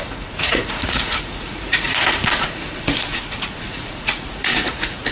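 Irregular light clicks and taps of wooden toothpicks being handled and pushed into foam pool noodles, with one sharper click near the end.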